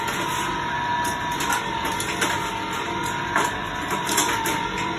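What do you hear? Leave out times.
Motorized spiral car elevator of a Hot Wheels Super Ultimate Garage playset running with a steady whirring whine, with a few clicks of toy cars on plastic.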